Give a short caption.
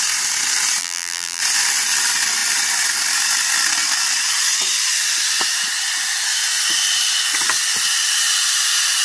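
Angle grinder fitted with a small chainsaw bar-and-chain attachment, running at speed with a steady high whine while cutting firewood logs.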